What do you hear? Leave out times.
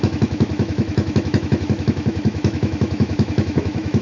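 Yamada 18 hp single-cylinder engine, built up with a 100 mm piston and a 42 mm carburettor, running at a steady speed with fast, even firing pulses.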